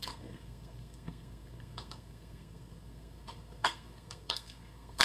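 Plastic straw being worked up and down in a milkshake cup's plastic lid, giving a handful of short sharp clicks and squeaks, the loudest near the end.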